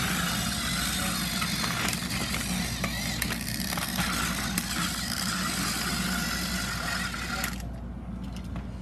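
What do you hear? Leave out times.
Battery-powered TOMY James toy engine's motor and gears whirring steadily, with a few clicks.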